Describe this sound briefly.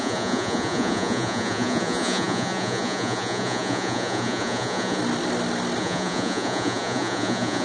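A steady machine-like hum that holds an even level throughout.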